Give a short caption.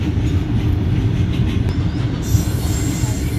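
Loaded open freight wagons rolling past at steady speed.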